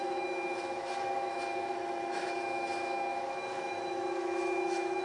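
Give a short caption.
Belt-driven industrial spiral dough mixer running steadily, its motors and drive giving an even hum with a few faint scattered clicks.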